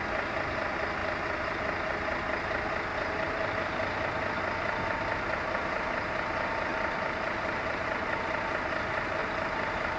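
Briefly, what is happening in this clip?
Diesel engine of a mobile crane running steadily as it lowers a suspended tower-crane mast section.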